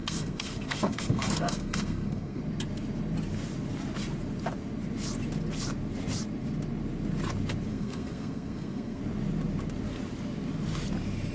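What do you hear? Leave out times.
Vehicle engine running steadily at idle.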